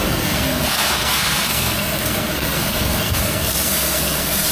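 Steady workshop background noise, a low hum with hiss, swelling briefly about a second in, with a small click a little past three seconds.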